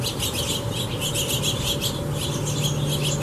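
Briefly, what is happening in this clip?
A flock of house finches chirping busily, many short overlapping chirps, over a steady low hum.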